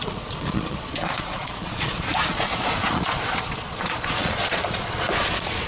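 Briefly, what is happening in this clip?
Wood campfire crackling, with irregular sharp pops.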